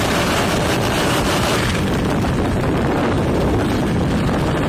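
Wind buffeting the microphone in the open: a steady rumbling noise, heaviest in the low end, with no engine whine.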